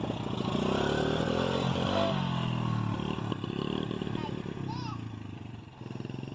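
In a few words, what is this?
ATV engine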